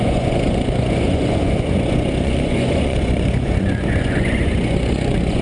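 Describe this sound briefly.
Racing kart engine running hard close to the onboard camera through a lap, with dense wind and engine noise.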